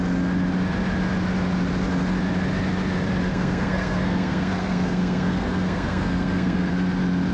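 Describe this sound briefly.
Model airplane's single-cylinder engine and propeller running steadily in flight, heard from a camera mounted on the plane, with wind rushing over the microphone.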